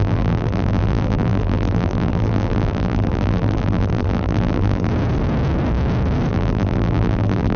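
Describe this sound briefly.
Boeing 767-300 twin jet engines heard inside the passenger cabin at taxi and take-off.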